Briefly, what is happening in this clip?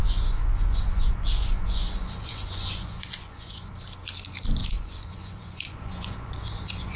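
Long fake nails clicking and scraping against one another close to a microphone.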